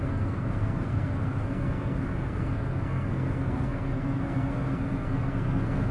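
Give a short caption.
A ferry's engines running: a steady low drone with a constant hum over it, unchanging throughout.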